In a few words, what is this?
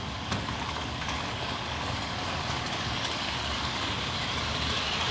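model train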